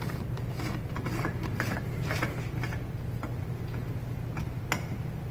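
A light bulb being screwed into the brass socket of an electric lamp burner: a few faint clicks and ticks from the turning screw base, over a steady low hum.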